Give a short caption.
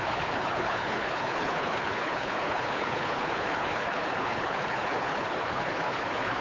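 Small woodland stream rushing steadily over a low riffle of rocks.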